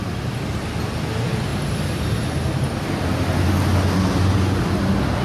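Street traffic on a busy city road: vehicles passing, with a deep engine rumble that swells about three and a half seconds in.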